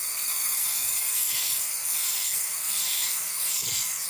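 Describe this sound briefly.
Electric angle grinder running with an abrasive disc against a steel axe head, grinding the rust off to bright metal: a steady high whine with a hiss of grinding.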